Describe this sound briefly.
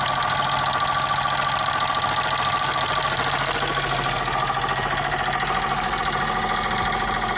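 Antique Buckman Twin twin-cylinder toy steam engine of about 1889 running steadily under steam, with a rapid, even mechanical rhythm from its cylinders and flywheels.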